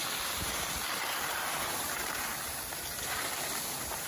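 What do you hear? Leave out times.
Wind buffeting the microphone, mixed with the hiss and scrape of skis sliding on packed snow during a run down a groomed slope. The rushing noise rises and falls in waves, with a few low rumbles from gusts.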